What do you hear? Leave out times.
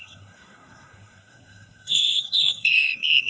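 Male Oriental magpie-robin singing.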